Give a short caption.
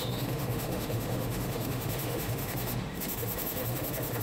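Amethyst stone being rubbed back and forth by hand on a wet 40/28-micron diamond plate with a rubber backing: a faint, steady scratchy grinding as the coarser scratches are lapped out.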